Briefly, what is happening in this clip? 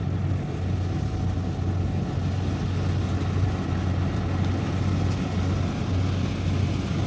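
Kubota combine harvester's diesel engine running steadily under load as it cuts rice, a low drone with the clatter of the machinery.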